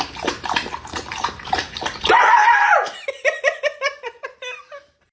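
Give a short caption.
A person lapping and slurping noisily at a dog bowl, mimicking a dog drinking.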